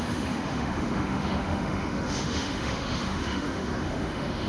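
Park ambience: steady low wind buffeting on the microphone, with a few faint bird chirps around the middle.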